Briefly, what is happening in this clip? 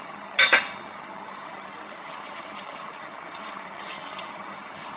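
Plastic cling film crinkling and rustling as it is wrapped and pressed by hand around a tortilla wrap.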